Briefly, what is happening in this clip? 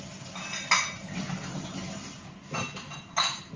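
Dishes clinking and knocking against each other and the stainless steel sink as they are washed by hand and set in a drying rack, about eight sharp clinks spread through, over the steady hiss of tap water running.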